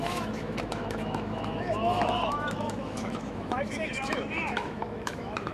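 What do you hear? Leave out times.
Pickleball paddles striking a hard plastic ball: irregular sharp pops throughout, over voices talking in the background.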